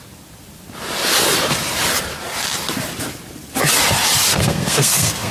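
Rustling and handling noise as a person climbs out of a parked car, with several sharp knocks and clicks from about three and a half seconds in.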